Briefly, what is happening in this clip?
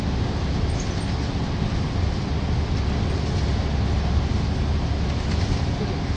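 Steady drone and low rumble of a double-decker bus's engine and tyres, heard from inside the cabin while it cruises through a road tunnel.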